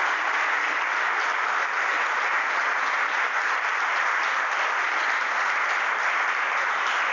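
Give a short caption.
Loud, steady applause from an audience in a hall.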